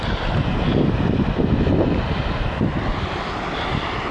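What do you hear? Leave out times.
Steady rushing of storm water bubbling up through a flooded street's storm-drain manhole, a storm sewer overloaded after heavy rain.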